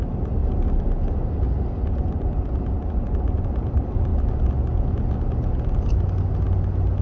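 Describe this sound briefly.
Pickup truck driving at road speed, heard from inside the cab: a steady low engine and tyre drone.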